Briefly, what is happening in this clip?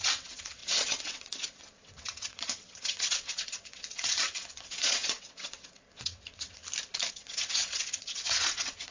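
Panini Prizm basketball card pack wrappers being torn open and crinkled by gloved hands, in quick, irregular bursts of crackling with short pauses between packs.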